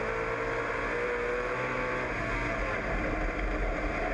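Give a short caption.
Dirt-track race car's engine heard from inside the cockpit, running hard through laps.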